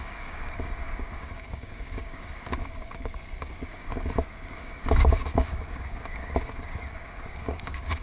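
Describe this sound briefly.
Riding noise picked up by a camera mounted on a road bike's handlebars: a steady rumble of tyres on pavement and wind on the microphone, with knocks and rattles as the bike rolls over bumps.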